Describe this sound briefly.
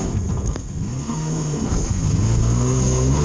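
Stand-up racing jet ski's two-stroke engine at high revs.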